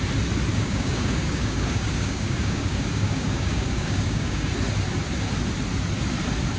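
Trümmelbach Falls, a glacier-fed waterfall, pouring through a narrow rock gorge inside the mountain: a loud, steady rush of churning water.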